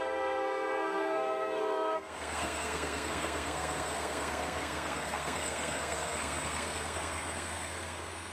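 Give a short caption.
CSX diesel freight locomotives passing a railroad crossing.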